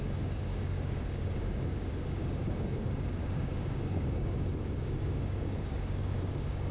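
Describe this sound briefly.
BMW R100 CS air-cooled flat-twin boxer engine running at a steady cruise under way, heard from the rider's seat, with a constant low drone and no change in revs.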